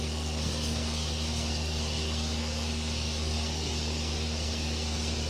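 Steady low hum with a hiss over it, like a fan or motor running.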